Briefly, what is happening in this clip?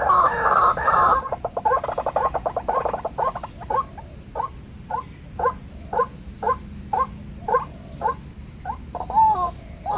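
White-breasted waterhens calling.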